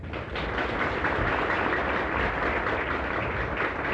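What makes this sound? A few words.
applause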